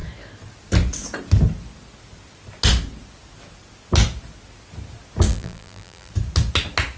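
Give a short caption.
Percussion made by a person with mouth and hands.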